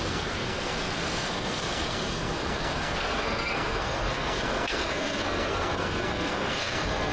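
Distant jet airliner engine noise, a steady even sound, with one sharp click about four and a half seconds in.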